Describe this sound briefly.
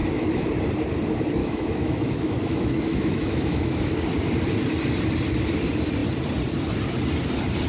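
State Railway of Thailand train pulling into the station.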